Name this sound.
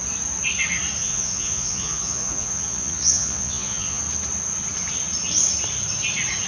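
insects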